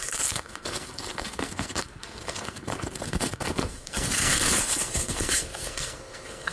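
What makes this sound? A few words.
plastic bag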